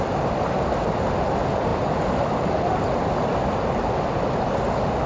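River water flowing over a stony bed: a steady, even rushing.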